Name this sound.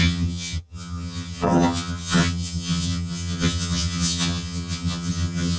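rolling pin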